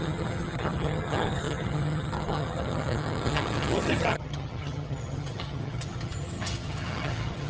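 On-scene sound of a building on fire: a steady noisy rumble with voices shouting over it, then an abrupt cut about four and a half seconds in to a quieter rushing noise with scattered sharp crackles.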